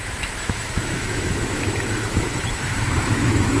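Wind buffeting the microphone over water rushing along the hull of a sailing yacht under way: a steady, rumbling wash of noise.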